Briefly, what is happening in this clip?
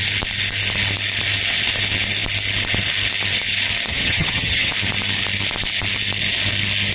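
Manual stick (MMA) welding arc laying a fillet weld with a stainless-steel electrode.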